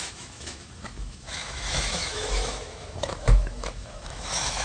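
Hands handling cardboard trading-card booster boxes on a wooden table: faint rustling and scraping with a few light clicks, and a dull thump about three and a half seconds in as a box is set down.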